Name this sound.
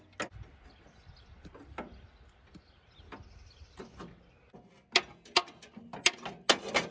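socket wrench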